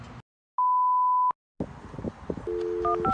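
A single steady high beep lasting under a second, set between stretches of dead silence, followed by a brief dial tone and then a quick run of touch-tone telephone keypad digits, about five a second.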